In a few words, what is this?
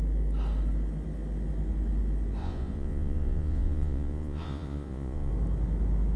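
breathing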